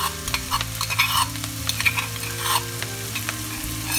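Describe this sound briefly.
Diced onions with fresh ginger-garlic paste sizzling in a nonstick wok while a wooden spoon scrapes and stirs them.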